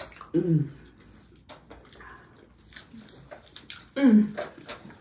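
Eating sounds: chewing and mouth clicks, with two short wordless vocal sounds about half a second in and about four seconds in, the second louder and falling in pitch, as reactions to the burning heat of the hot sauce.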